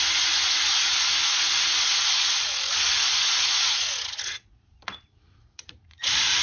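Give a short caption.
Cordless electric ratchet spinning out the screws that hold a 3G alternator's case together.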